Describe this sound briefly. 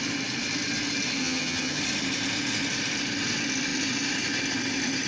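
A steady engine hum at an even level, heard from inside a car's cabin.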